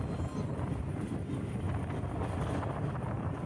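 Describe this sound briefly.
Rail car train running along the track, heard from a window of the coach.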